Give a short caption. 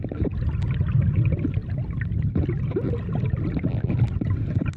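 Underwater water noise picked up by a camera's microphone.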